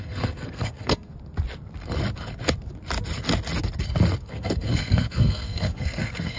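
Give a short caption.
A metal pry bar scraping and rasping under asphalt roof shingles as they are pried loose and lifted for a repair, with irregular clicks and knocks from the bar and the stiff shingles.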